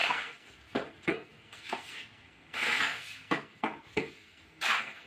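Cement mortar being mixed on a concrete floor with a long-handled tool: repeated gritty scraping strokes, roughly one or two a second, cutting off suddenly near the end.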